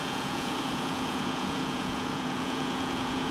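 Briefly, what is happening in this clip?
Fire engine idling with its pump running: a steady engine hum with a constant low tone over a broad, even rushing noise.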